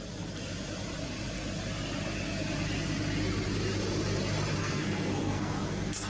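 A motor engine droning steadily, growing louder through the middle and then easing a little, like a vehicle passing at a distance.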